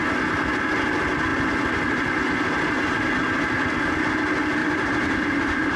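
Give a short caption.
Homemade water wheel turning steadily in its channel, driving a belt-and-pulley generator: a continuous mechanical whir with a steady hum over the rush of water.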